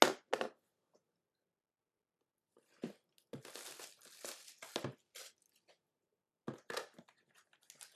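A sealed box of trading cards being torn open by hand: crinkling and tearing of its wrapping in a run of bursts from about two and a half seconds in, then a few lighter crinkles near the end.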